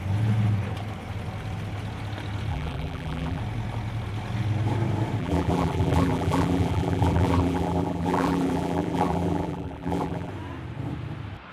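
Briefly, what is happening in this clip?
A short tune of stepped notes.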